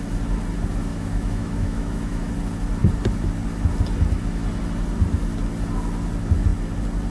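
Steady low electrical hum with a faint rumble underneath, and a few soft short clicks about two and a half seconds in and again later.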